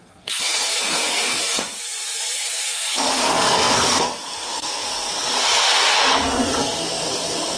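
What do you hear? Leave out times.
Hypertherm Powermax 45 XP plasma torch on a CNC table cutting steel plate.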